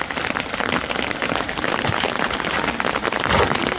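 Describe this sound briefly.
Metal shovel digging and scraping wet, stony earth, with a few sharper knocks of the blade, over a dense patter of rain.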